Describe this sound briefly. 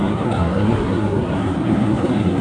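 Semi truck's diesel engine running steadily with tyre and road noise on a gravel road, heard from inside the cab as a constant hum.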